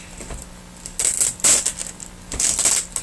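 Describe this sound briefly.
A cardboard bat box being handled and worked open: scattered sharp taps and clicks.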